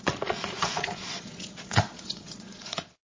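A hand rubbing Worcestershire sauce into a raw brisket in an aluminium pan: irregular wet squishing and slapping of the meat, with two louder slaps. It stops abruptly about two and a half seconds in.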